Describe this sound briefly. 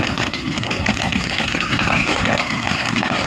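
Bonfire of dry branches and leaves crackling, with many irregular sharp pops.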